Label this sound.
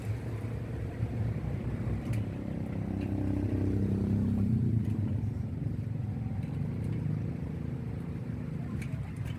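vehicle engine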